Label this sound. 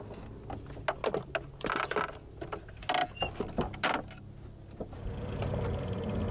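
anchor chain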